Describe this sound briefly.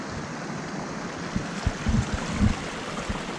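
Rain-swollen forest creek rushing and splashing over rocks in a steady stream of water.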